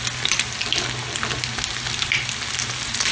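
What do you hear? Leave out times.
Vegetable balls deep-frying in hot oil in a pan: a steady sizzling hiss with scattered crackles and pops.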